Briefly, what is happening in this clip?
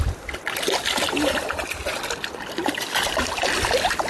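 A hooked trout thrashing in shallow water as it is pulled to shore, making a run of irregular small splashes.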